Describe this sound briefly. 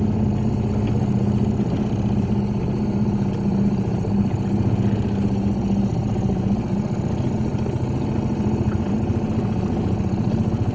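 Small tiller-steered outboard motor running steadily, an even low engine hum.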